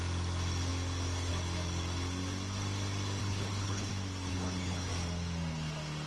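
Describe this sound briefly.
Portable fire pump engine running hard at high revs, pumping water through the charged hoses to two nozzles. Its note is steady, shifting in pitch a few times as the load changes.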